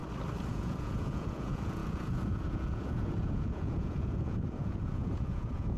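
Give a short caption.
Motorcycle under way at speed: a steady rush of wind over the microphone, with the bike's engine and road noise running underneath.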